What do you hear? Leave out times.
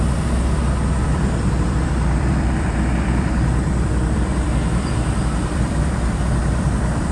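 Iveco Eurostar tractor unit's diesel engine running steadily while its tipper semi-trailer is raised to dump a load of grain, with the grain pouring out of the tipped body.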